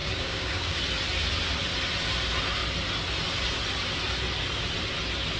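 Large pieces of meat sizzling in a frying pan, a steady even hiss while they are turned with tongs.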